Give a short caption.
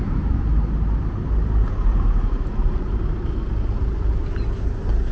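Road traffic driving past: a steady low rumble of cars.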